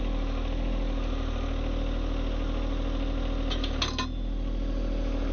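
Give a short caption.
John Deere 1025R's three-cylinder diesel engine running steadily, with a few sharp knocks scattered through it.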